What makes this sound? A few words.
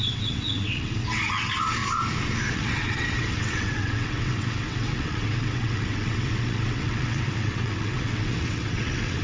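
car engine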